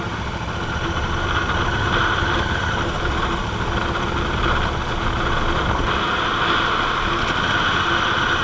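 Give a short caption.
Honda Africa Twin's parallel-twin engine running as the motorcycle rides slowly over a rough gravel track, heard through steady wind and road noise on the bike-mounted camera.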